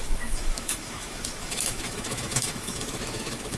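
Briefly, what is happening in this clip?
Scattered clicks and taps of a screwdriver and a battery cell pack being handled on a wooden workbench, about nine in all.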